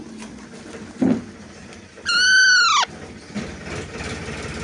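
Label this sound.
parakeet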